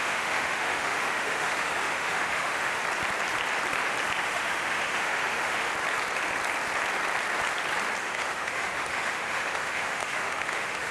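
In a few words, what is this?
applause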